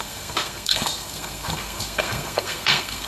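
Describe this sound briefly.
A person chewing and biting into cooked mushrooms, with soft mouth noises and a few faint clicks from the fork.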